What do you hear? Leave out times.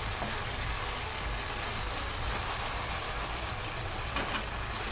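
Beef, tomato and eggs sizzling in oil in a nonstick frying pan: a steady hiss with a low steady rumble underneath and a few light taps of a wooden spatula.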